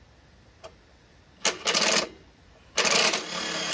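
Cordless power driver run in two short bursts, about one and a half seconds in and again about three seconds in, driving a bolt into the chipper's stand bracket.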